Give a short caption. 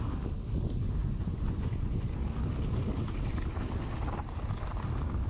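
Wind buffeting the microphone and tyres rolling and crunching over a loose gravel trail as a mountain bike descends at speed, with the bike rattling over the rough surface.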